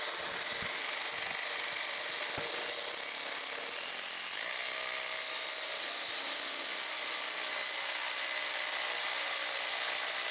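Bosch hammer drill boring a 3/4-inch anchor-bolt hole into a concrete floor with a long masonry bit, drilling steadily without a break.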